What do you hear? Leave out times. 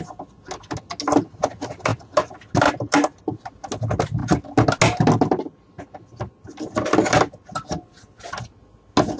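Batteries and a plastic toy rifle being handled: batteries are set down and pushed into the battery compartment, with irregular plastic clicks, knocks and rattles.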